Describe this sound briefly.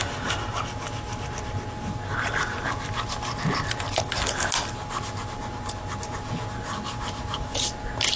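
Wooden stick burnishing a rub-on transfer letter onto a thin Bible page: faint scratching and rubbing, with a few sharp clicks along the way.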